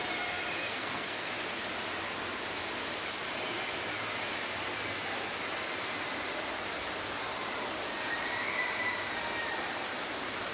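Steady, even rushing outdoor background noise, with a few faint short bird whistles near the start and again about eight seconds in.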